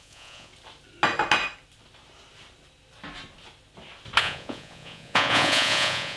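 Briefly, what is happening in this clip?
Metal oven tray and kitchen utensils clattering as the cooked chicken chunks are dished up off the tray.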